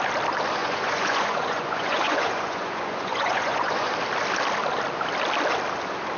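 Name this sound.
water noise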